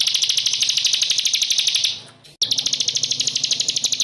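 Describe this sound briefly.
A songbird's harsh, fast rolling trills and rapid chattering notes, loud. The segments are spliced together with abrupt cuts and short silent gaps.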